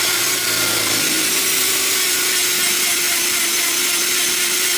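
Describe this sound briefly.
Handheld angle grinder fitted with a sanding disc, running steadily while it sands a shaped wooden leg: a constant motor whine under the hiss of the abrasive on the wood.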